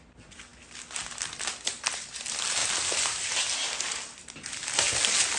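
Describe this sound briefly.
Plastic crinkling and rustling as small bags of diamond-painting drills are swept off a plastic-covered diamond-painting canvas and the canvas is turned over.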